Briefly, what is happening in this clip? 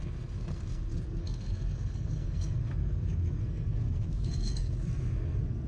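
Steady low rumble of a car in motion, road and engine noise heard inside the cabin, with a few faint ticks.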